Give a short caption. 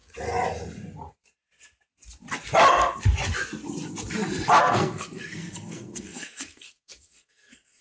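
Dogs barking and growling in rough play.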